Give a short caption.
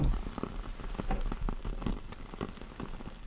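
Small charcoal fire in a mini tabletop stove crackling and popping steadily as it catches.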